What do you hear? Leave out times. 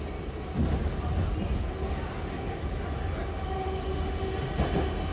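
R68 subway car running along the track, heard from on board.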